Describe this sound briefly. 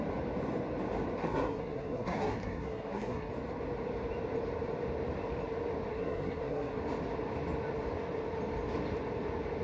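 Metro train running at speed through a tunnel, heard from inside the car: a steady, loud rumble with a few clicks of wheels over rail joints.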